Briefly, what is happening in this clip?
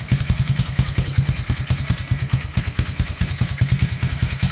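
Modified Honda EX5 Dream single-cylinder four-stroke engine with a 56 mm spec build and aftermarket exhaust, idling with a fast, even exhaust beat.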